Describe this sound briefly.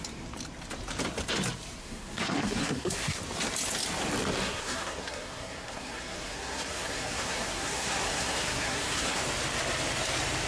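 A vehicle engine idling steadily.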